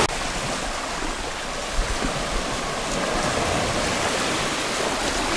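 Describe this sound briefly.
Small waves lapping and washing up onto a sandy beach, a steady rush of water.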